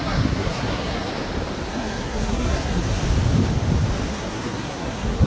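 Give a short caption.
Gusty wind buffeting the microphone over the wash of surf breaking against the pier.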